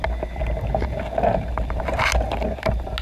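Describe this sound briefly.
Muffled underwater sound from a GoPro in its waterproof housing inside a crab pot: a steady low rumble and faint hum, broken by irregular sharp clicks and knocks as crabs crawl over the camera and the pot.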